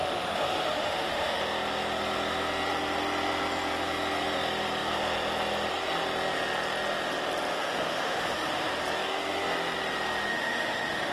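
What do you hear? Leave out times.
Corded jigsaw cutting through a wooden beam.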